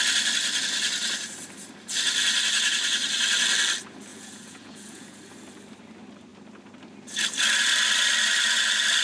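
Metal lathe running with a steady motor hum while the tool cuts a spinning phosphor bronze bar, giving three spells of high hissing cutting noise, the last starting about seven seconds in.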